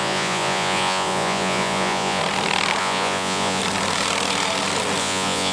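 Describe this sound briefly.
MD 500 turbine helicopter running overhead while the aerial tree saw hanging beneath it spins its circular blades through treetops: a steady, even mechanical din with a constant hum.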